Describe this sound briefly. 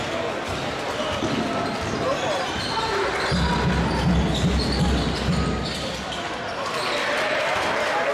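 A basketball being dribbled on a hardwood court in a sports hall.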